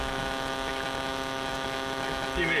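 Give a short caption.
A steady engine hum.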